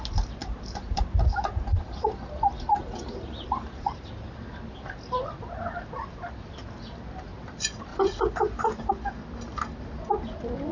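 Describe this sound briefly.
Young chickens clucking in short runs of soft calls, with scattered sharp ticks and a few dull thumps in between.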